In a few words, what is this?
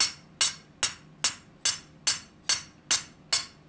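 hammer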